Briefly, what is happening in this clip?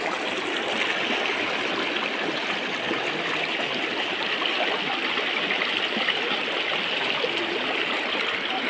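Shallow river water rushing over and around boulders: a steady, even rush of flowing water.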